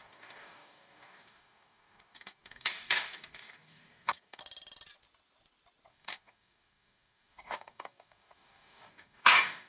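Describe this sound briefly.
Loose steel suspension parts and hand tools clinking and clanking against each other and a wooden workbench as a BMW E30 rear trailing arm is taken apart by hand. The knocks are irregular and sharp, some briefly ringing.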